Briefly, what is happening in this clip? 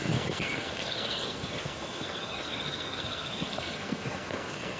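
A chorus of songbirds chirping and trilling over a faint steady outdoor background.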